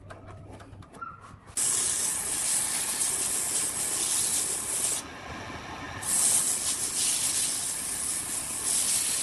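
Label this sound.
wood lathe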